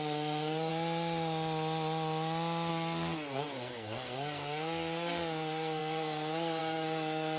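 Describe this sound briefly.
Stihl 038 clone two-stroke chainsaw ripping dry, tough timber lengthwise.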